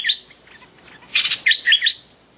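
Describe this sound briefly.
Stripe-throated bulbuls calling.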